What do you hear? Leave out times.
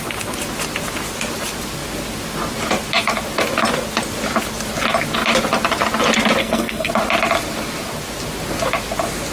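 Irregular clusters of small clicks and light rattles from a hard plastic cable plug being handled and unscrewed in the hands.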